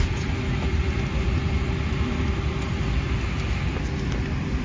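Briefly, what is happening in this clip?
Steady low rumble and hum of an airliner cabin on the ground during de-icing.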